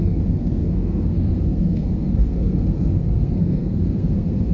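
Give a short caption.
Jet airliner cabin noise during the take-off run: a loud, steady low rumble of the engines and the rolling undercarriage, heard from a window seat over the wing.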